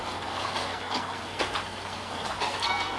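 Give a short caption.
Karaage (Japanese fried chicken) deep-frying in hot oil: a steady sizzle thick with small crackles.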